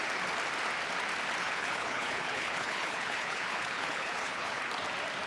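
Applause from the audience and the choir on stage: a dense, steady clapping that eases slightly toward the end.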